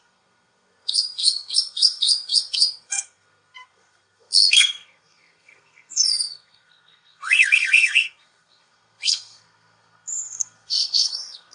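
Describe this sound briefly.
Asian glossy starling (cucak keling) calling in short separate phrases: bursts of rapid chattering notes and thin, high falling whistles.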